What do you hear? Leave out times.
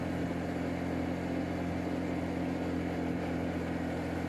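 Motorbike engine running steadily at a constant cruising speed, heard from the rider's seat.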